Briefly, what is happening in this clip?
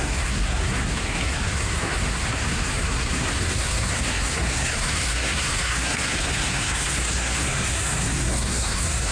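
Water from a small rock waterfall splashing and trickling steadily into a backyard koi pond.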